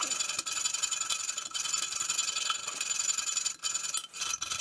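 Hacksaw cutting through the protruding end of a brass toilet closet bolt: a steady rasping with a high metallic ring, breaking up into separate strokes near the end.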